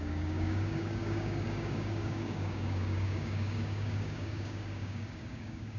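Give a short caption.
Steady low hum of a motor vehicle.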